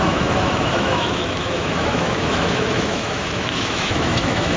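Hot oil sizzling steadily in a large iron kadai as a handful of green leaves is tipped in and stirred with a wire-mesh skimmer.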